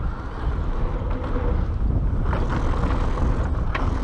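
Mountain bike descending a gravel trail at speed: wind rumbling on the camera microphone, tyres rolling over loose gravel, and a few sharp rattles as the bike hits bumps.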